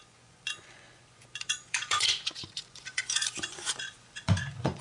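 Stampin' Up! Word Window punch pressed through cardstock and handled: a string of sharp clicks and clatter, with a dull thump near the end.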